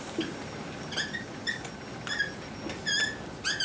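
Dry-erase marker squeaking against a whiteboard while letters are written: a series of short, high squeaks, one per stroke, coming faster in the second half.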